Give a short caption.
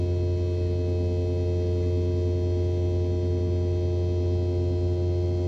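Steady drone of a Boeing 717-200 airliner: a loud, deep hum with several steady tones above it, unchanging throughout.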